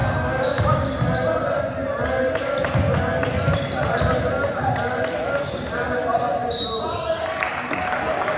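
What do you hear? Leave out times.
A basketball being dribbled and bounced on a hardwood gym floor, with sneakers squeaking and players and spectators calling out and talking. All of it echoes through the gymnasium.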